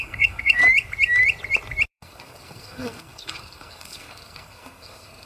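Rapid, regular high-pitched chirping, about five chirps a second, over a low rumble; it cuts off abruptly about two seconds in, leaving only faint scattered chirps.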